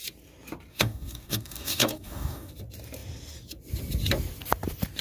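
White plastic wiring connector of a 2000 Ford Mustang's ABS module being handled after it was unplugged: scattered sharp plastic clicks and knocks with rubbing between them.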